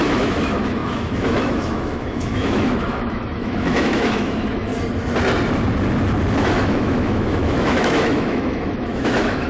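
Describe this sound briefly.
Double-stack container well cars of a freight train rolling past close by: a loud, steady rumble of wheels on rail.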